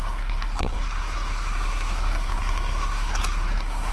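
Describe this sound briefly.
Motorhome diesel engine idling steadily with a deep hum.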